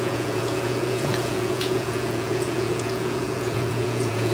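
A steady low hum of background room noise, with a few faint light clicks as a small servo and its metal bracket are handled.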